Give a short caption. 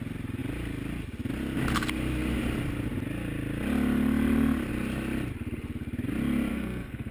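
Dirt bike engine working at low speed on a rough trail.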